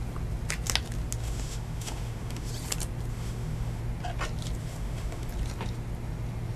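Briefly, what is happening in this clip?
A thin plastic card sleeve crinkling and scratching as a trading card is handled and slid into it.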